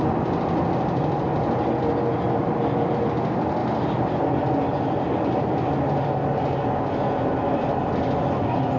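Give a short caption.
Interior ride noise of a Mercedes-Benz Citaro O530G articulated city bus under way: the engine and drivetrain running with steady road and tyre noise.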